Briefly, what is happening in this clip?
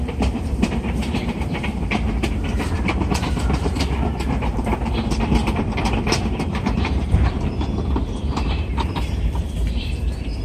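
A steady low rumble with constant clattering and clicking.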